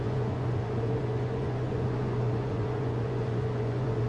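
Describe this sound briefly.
Steady mechanical hum: a constant low drone with a steady higher tone above it, over an even hiss.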